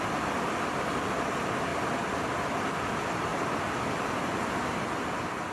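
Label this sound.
rushing noise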